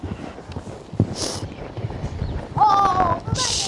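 Pony's hooves cantering on a sand arena, a run of soft, irregular thuds. About three seconds in there is a brief high-pitched voice call, and a short loud hiss comes near the end.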